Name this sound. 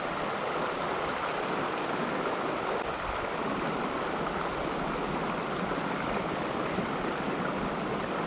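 creek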